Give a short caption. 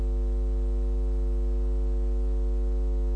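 Steady electrical mains hum: a low drone with a ladder of higher overtones and nothing else, the bare soundtrack of a transferred silent cine film.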